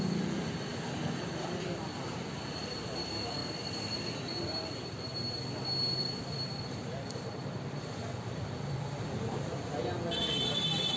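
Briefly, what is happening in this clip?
Steady background noise inside a busy shop, with indistinct voices and a thin, steady high-pitched whine.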